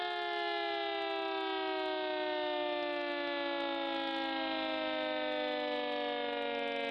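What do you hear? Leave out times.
Civil defense siren sounding as an emergency alert.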